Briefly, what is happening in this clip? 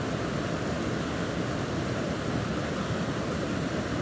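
Small waterfall and stream rushing steadily into a pool, a continuous even roar of white water.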